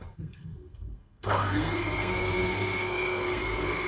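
A small high-speed electric motor switches on about one and a half seconds in. Its whine rises quickly to a steady high pitch over a loud rushing hiss and keeps running.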